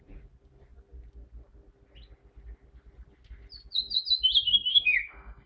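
House finch singing one short warbling phrase about three and a half seconds in, its notes stepping down in pitch over about a second and a half.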